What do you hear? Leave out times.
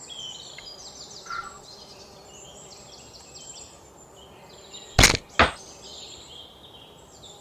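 An arrow shot from a hand-built laminate hybrid Hun-style recurve bow with a horn belly: a sharp snap of the string on release.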